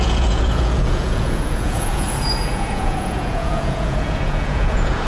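A car in motion heard from inside its cabin: steady engine and road rumble, with the noise of city traffic around it.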